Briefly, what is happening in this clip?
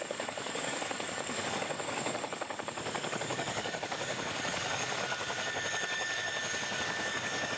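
CH-47F Chinook tandem-rotor helicopter running, with rotor noise and a high, steady turbine whine from its two Lycoming T55 turboshaft engines.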